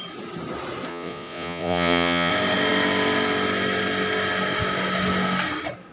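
Jack JK 609S large-hook industrial sewing machine stitching at a steady high speed for about four seconds, then stopping suddenly. A few light clicks come before it starts.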